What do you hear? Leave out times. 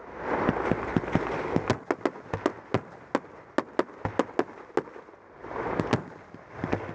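Aerial fireworks display: shells bursting in sharp bangs, with longer rushing swells of noise in between.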